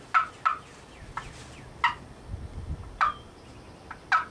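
Wooden turkey box call worked by hand, giving about seven short, sharp yelps spaced unevenly, imitating a wild turkey to locate or call in a gobbler.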